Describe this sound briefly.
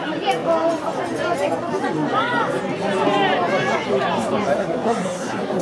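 Chatter of several people talking over one another, close by, with no single voice standing out.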